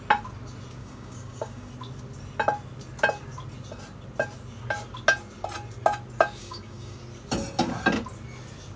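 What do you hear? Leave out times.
A wooden spatula knocking and scraping against a frying pan as stir-fried food is pushed out onto a plate: a run of sharp separate taps and clinks.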